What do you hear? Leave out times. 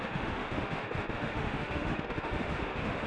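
Masses of fireworks going off.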